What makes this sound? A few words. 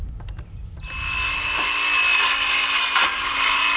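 circular saw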